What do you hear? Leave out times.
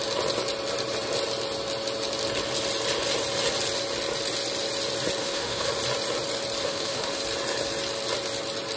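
Vacmaster vacuum cleaner running steadily with a dense, continuous rattling crackle as sequins and confetti are sucked up through its hose and wand.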